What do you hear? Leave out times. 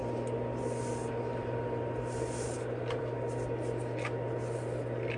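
Yarn being drawn through knitted fabric while backstitching a seam.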